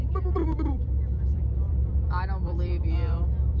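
Steady low drone of a moving charter bus's engine and road noise inside the passenger cabin, with a voice breaking in twice.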